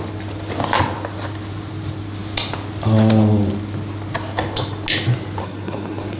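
Handling of a cardboard trading-card box: scattered light taps, clicks and scrapes as the box and card are moved, with a brief hummed 'mm' about two and a half seconds in. A low electrical hum runs underneath.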